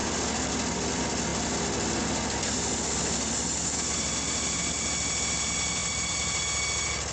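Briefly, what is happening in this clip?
LASKI F500H stump grinder's engine running faster with a high whine.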